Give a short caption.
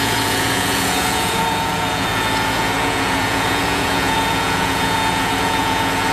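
New Holland 7610 tractor's diesel engine pulling steadily under load as it draws a four-disc plough through dry soil. It is a loud, constant drone with a steady high whine above it.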